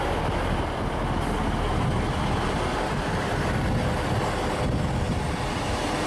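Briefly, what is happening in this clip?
Class 158 and Class 153 diesel multiple units running slowly past: diesel engines and a broad hiss and rumble from the wheels.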